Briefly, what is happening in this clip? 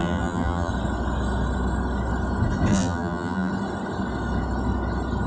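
Road and engine noise heard from inside a moving vehicle.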